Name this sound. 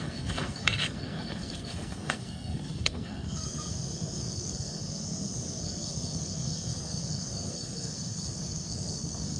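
insects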